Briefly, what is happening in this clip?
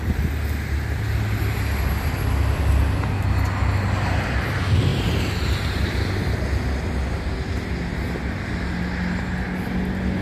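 An engine running: a steady low rumble.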